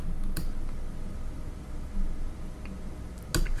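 A few sharp computer mouse clicks: one at the start, another about half a second later, and two close together near the end, over a faint steady hum.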